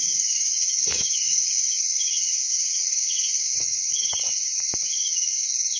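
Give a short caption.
Crickets chirping at night in a steady high-pitched trill.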